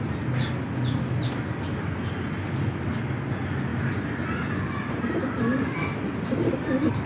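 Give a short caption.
Rock pigeons cooing softly now and then under a small bird's steady chirping.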